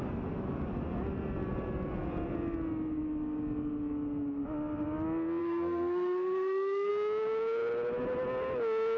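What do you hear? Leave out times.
2007 Yamaha R6's inline-four engine at racing speed, heard on board.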